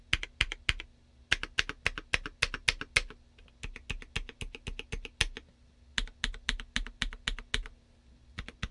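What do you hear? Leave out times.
Monsgeek M2 mechanical keyboard with lubed Kailh Cream linear switches and Akko MDA double-shot PBT keycaps being typed on.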